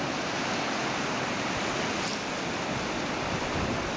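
Ocean surf washing onto a beach: a steady rushing noise.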